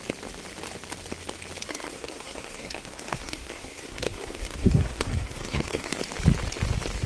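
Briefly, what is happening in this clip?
Steady rain falling on a surface, a dense patter of individual drops ticking.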